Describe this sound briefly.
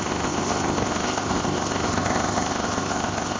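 John Deere 5055E tractor's diesel engine running steadily.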